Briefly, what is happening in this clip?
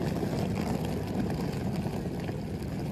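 Hard-shell rolling suitcase's wheels rolling over rough, cracked asphalt: a steady low rumble with fine rattling clicks.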